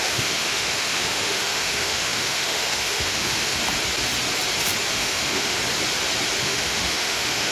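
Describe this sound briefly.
Steady rain falling, an even hiss with no break.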